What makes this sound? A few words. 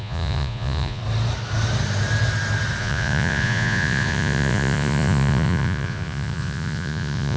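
tracked vehicle engine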